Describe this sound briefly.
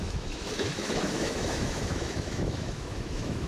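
Wind buffeting the microphone over small waves washing and splashing against the rocks of a stone jetty.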